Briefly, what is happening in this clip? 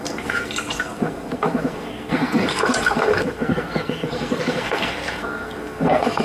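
Orange juice trickling and dripping into a glass jar from a hand-lever citrus press, with irregular small knocks and clicks from the press and the fruit.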